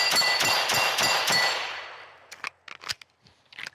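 Pistol fired six times in rapid succession over about a second and a half at a rack of steel plates, the hits setting the steel ringing. The ringing fades away over the following second.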